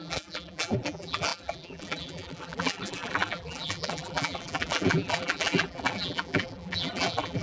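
Irregular clicks and clacks of a BSR record changer's plastic speed-selector and start/auto control levers being worked back and forth by hand. The levers are stiff from not being used in a long time.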